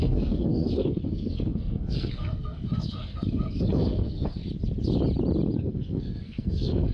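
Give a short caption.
Chickens clucking, with chicks peeping in many short high chirps, over a loud low rumble on the microphone.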